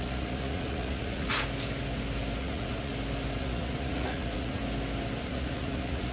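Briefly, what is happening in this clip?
Steady low hum of a workshop, with a few faint clicks as a breaker bar is worked on a bolt-driven bushing press tool under the truck.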